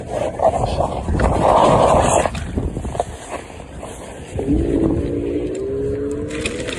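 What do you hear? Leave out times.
Electric scooter being ridden: its motor gives a low whine whose pitch rises and falls with speed, over tyre and rattle noise as it crosses gravel and pavement.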